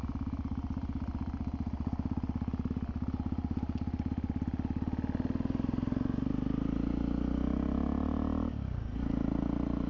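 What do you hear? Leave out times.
Single-cylinder trail motorcycle engine running under way.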